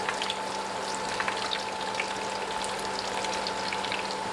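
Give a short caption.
Hot oil sizzling steadily in a wok as small dough pastries deep-fry at medium heat, with a constant scatter of small crackles and pops.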